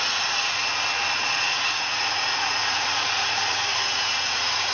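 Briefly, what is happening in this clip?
Circular saw, blade set half an inch deep, running steadily through a long cut in a plywood sheet.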